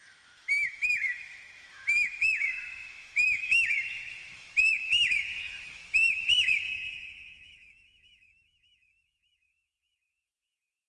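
An echoing two-note whistle, repeated six times at about one-and-a-half-second intervals. The repeats trail off in echoes and fade out about eight seconds in.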